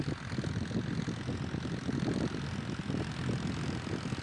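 New Holland Al-Ghazi 65 hp tractor's diesel engine running steadily under load as it pulls an 11-tine cultivator through the soil.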